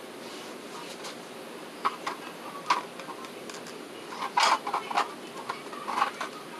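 Scattered plastic clicks and taps as a colour filter is pushed and snapped onto the rim of a ring light, the loudest a quick cluster a little past the middle.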